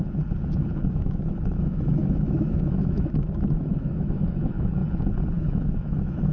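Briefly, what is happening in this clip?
Steady low rumble of wind buffeting the action camera's microphone and mountain bike tyres rolling over a dirt singletrack.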